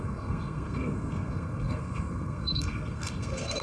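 Low steady outdoor rumble with faint distant voices and a few light clicks near the end.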